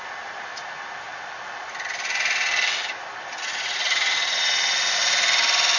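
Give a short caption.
Walnut vase turning on a wood lathe, sanded by hand against the spinning wood.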